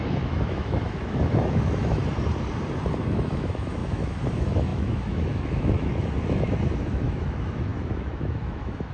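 Twin-engine jet airliner on final approach, its engines making a steady rumble as it passes and draws away toward the runway, easing slightly near the end. Wind buffets the microphone.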